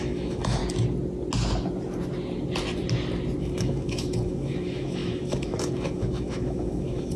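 Fingernails picking and scratching at the sticker seal on a paperboard product box: a run of small faint clicks and ticks, with two sharper clicks in the first two seconds.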